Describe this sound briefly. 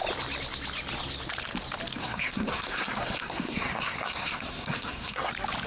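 Domestic ducks quacking now and then while foraging, their bills dabbling and clicking in shallow muddy water.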